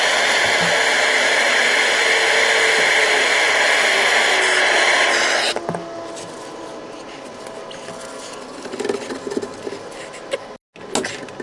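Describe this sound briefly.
Copper plumbing being cut and a tee fitted: scattered clicks, taps and scrapes of tools and pipe.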